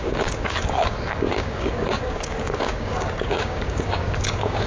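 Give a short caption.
Close-miked eating.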